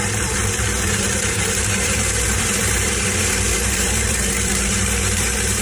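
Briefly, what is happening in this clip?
A drag racing car's engine running at a steady, loud idle.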